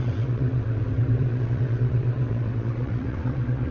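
Burlington hydraulic elevator's pump motor running as the car goes up, a steady low hum heard through the closed machine-room door.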